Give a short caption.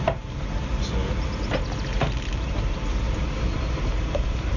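A boat's inboard engine idling at the dock, a steady low rumble. Several sharp knocks sound over it.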